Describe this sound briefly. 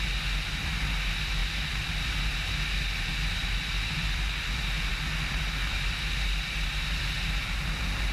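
Triton bass boat's outboard motor running at wide-open throttle at about 90 to 100 mph: a steady, unbroken drone with a high whine over it, mixed with heavy wind rush on the microphone.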